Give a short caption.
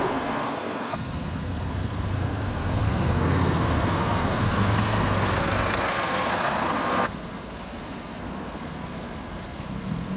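Rushing floodwater with wind noise on the microphone, a steady noise that jumps in level at two abrupt cuts.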